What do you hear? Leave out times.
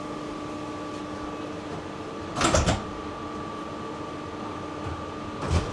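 Tram interior.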